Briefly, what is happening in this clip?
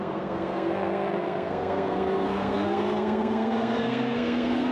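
High-performance car engines accelerating hard one after another, the revs climbing again and again through gear changes.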